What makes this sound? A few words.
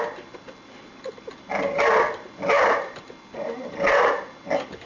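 dog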